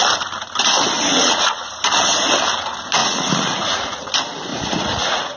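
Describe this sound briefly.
Wet concrete sloshing and splattering as it is worked into a foundation trench and pile hole, a continuous noisy wash that dips briefly again and again.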